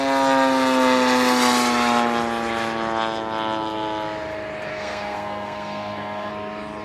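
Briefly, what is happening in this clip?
Radio-controlled model warbirds flying past, led by the steady drone of the Bearcat's 70cc petrol engine and propeller. The drone swells and drops in pitch as the aircraft pass.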